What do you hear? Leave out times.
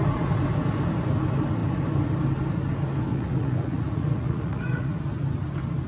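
Insects droning steadily at one high pitch, over a low steady rumble.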